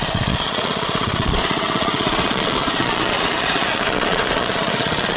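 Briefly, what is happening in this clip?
Honda FJ500 DLX tiller's small four-stroke petrol engine running steadily while it tills soil.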